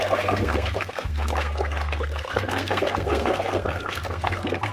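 Muddy water in a plastic basin being churned and splashed by a hand scrubbing a toy cow clean: continuous sloshing and splashing with many small wet clicks.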